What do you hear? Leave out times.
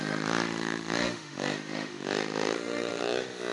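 Trail motorcycle engines revving hard, the pitch rising and falling again and again with the throttle.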